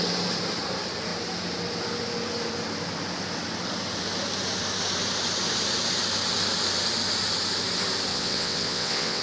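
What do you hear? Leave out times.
Jet ski engines running on the river. After a break they give way to road traffic.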